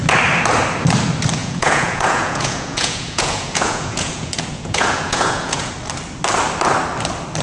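Tinikling poles tapped on the gym floor and knocked together in rhythm, a steady beat of sharp knocks about two to three a second.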